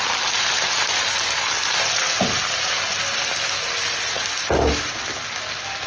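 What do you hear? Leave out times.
Onion and garlic frying in olive oil in a pan, the sizzle picking up as tomato sauce is scraped in with a spatula.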